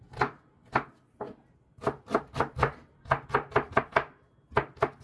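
Kitchen knife chopping red onion on a plastic cutting board: a few separate strokes, then quick runs of chops at about four to six a second, then a few more strokes near the end.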